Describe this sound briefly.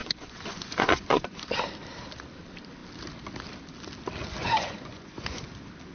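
Gloved hands rustling dry brush and twigs, with scattered knocks and clicks against a wooden mink box as a 120 Conibear body-grip trap is set inside it.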